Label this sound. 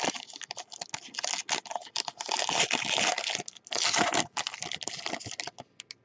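card pack wrapper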